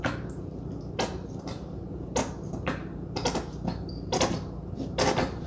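Nearly empty plastic squeeze bottle of acrylic paint being squeezed, giving faint, irregular pops and clicks as air and the last of the paint sputter out of the nozzle.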